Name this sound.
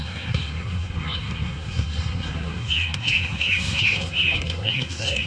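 bird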